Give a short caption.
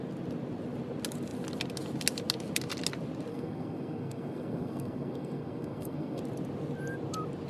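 Sun conure parrot cracking and nibbling pumpkin seeds.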